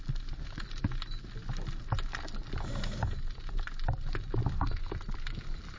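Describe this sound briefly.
Scuba diver breathing through a regulator underwater.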